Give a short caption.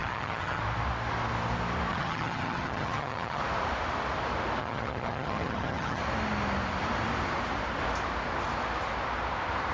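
Steady highway traffic noise: a continuous rush of passing cars and trucks with a low rumble underneath.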